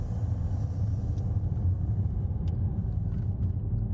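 Car driving over a rough, patched road, heard from inside the cabin: a steady deep rumble of tyres and engine, with a few faint knocks from the bumps.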